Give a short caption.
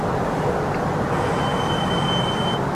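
Steady rumble of city traffic ambience.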